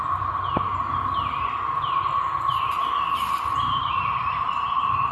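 Steady chorus of 13-year periodical cicadas of the Great Southern Brood (Brood XIX): a continuous even drone. Over it, a bird gives a run of short, falling chirps in the middle.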